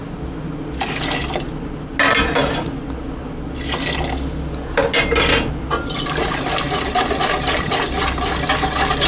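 Ladlefuls of hot chicken stock poured into a stainless steel pot of thick roux-based soup, in several short splashing pours. From about five and a half seconds in, a wire whisk stirs steadily through the soup in the metal pot.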